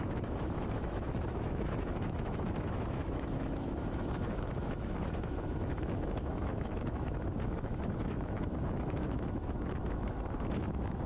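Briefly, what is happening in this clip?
Heavy wind buffeting the microphone on a bass boat running at speed, with the Mercury outboard's steady drone and rushing water underneath. The noise holds at one loud level throughout.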